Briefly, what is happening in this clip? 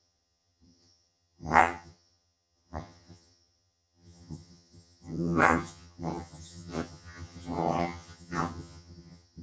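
Puppy barking in repeated bouts at a balloon, with quieter growling between the barks.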